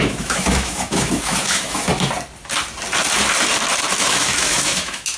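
Cardboard box flaps being opened and wrapping paper crinkling and rustling as an item is unwrapped by hand, with a brief pause a little before two and a half seconds in.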